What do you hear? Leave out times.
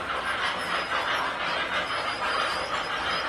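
Tinplate model train running on its metal track: a steady rolling rattle of wheels on rail.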